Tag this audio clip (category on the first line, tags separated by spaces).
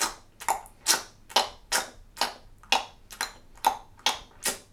Sound effects > Human sounds and actions
individual FR-AV2 person experimental Alien original applause solo-crowd XY single Tascam NT5 indoor Rode weird alternate